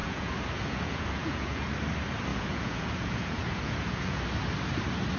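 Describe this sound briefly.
Steady rushing noise of wind and breaking surf, even throughout with a heavy low rumble.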